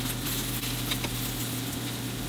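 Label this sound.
taps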